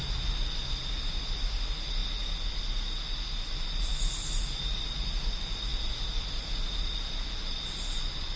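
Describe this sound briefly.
Wind blowing with a low, steady rumble, over the continuous high trilling of crickets.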